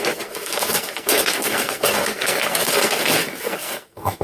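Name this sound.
paper packaging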